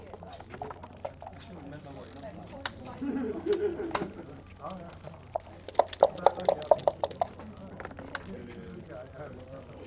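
Backgammon dice rattled in a dice cup: a quick run of sharp clacks, about six a second, lasting well over a second after the middle, then a few scattered clicks as the dice are thrown onto the board.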